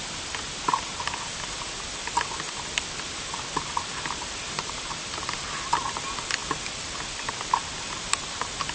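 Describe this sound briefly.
Tennis balls struck by rackets and bouncing on a clay court: scattered sharp knocks, faint behind a steady hiss.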